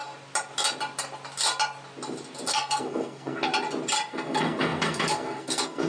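Cloth or scouring pad scrubbing glazed ceramic wall tiles in a quick, irregular series of rasping strokes, cleaning residue off the freshly laid tiles.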